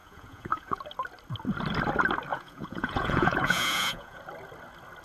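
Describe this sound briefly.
Scuba diver breathing through a regulator underwater.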